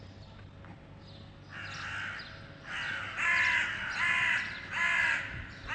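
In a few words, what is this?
crow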